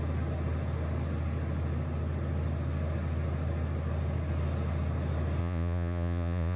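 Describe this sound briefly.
Borewell drilling rig running at full load.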